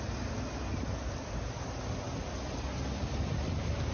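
Wind buffeting the microphone: a steady low rumble with a hiss over it, on top of outdoor street ambience.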